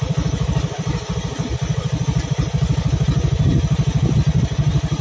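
A small boat engine running at idle, a steady rapid low chugging.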